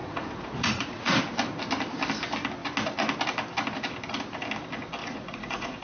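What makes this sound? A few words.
screwdriver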